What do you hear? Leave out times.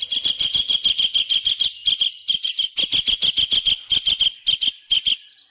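Kingfisher call.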